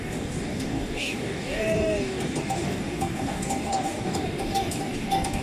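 Livestock on open pasture: a bell on a grazing animal tinkles on and off at one pitch over steady low background noise. About one and a half seconds in, one animal from the yak herd gives a single call that rises and then falls.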